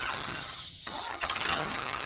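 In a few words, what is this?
toy tractor motor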